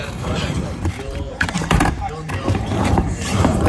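A skateboard on a plywood skatepark deck, giving one sharp clack just before two seconds in, with a lighter click just before it and a softer knock near the end, over faint voices.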